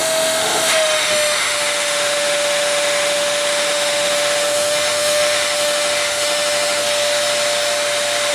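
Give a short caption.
Dyson canister vacuum cleaner running steadily with a high whine, its hose nozzle being run over a dog's coat.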